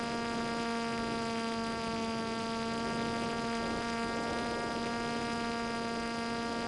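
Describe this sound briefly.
Steady buzzing drone of an FPV flying wing's electric motor and propeller, heard through the hissy audio of the 5.8 GHz video link. Its pitch dips and shifts slightly a few times.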